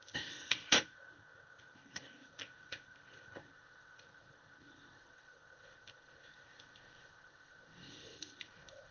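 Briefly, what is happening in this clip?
Small clicks and taps from pens being handled on a table.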